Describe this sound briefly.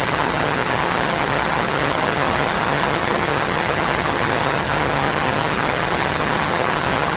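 Steady rushing wind noise on the onboard camera of an E-flite Viper 70 mm electric ducted-fan jet in flight, with a faint steady hum underneath.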